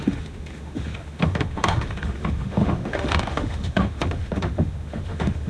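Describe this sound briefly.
Irregular knocks, clatters and rustling from a catch of mackerel and fishing tackle being handled on a plastic fishing kayak.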